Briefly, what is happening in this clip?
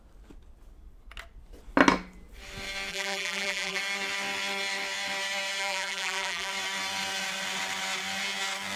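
Workshop tool work in edited clips. A power tool's motor runs steadily.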